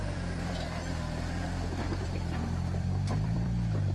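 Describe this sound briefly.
Jeep rock crawler's engine revving up and down repeatedly as it crawls up a steep rock ledge, with a few short knocks along the way.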